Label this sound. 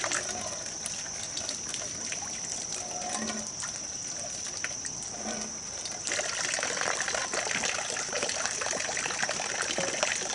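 water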